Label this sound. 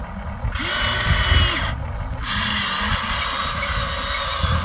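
RC excavator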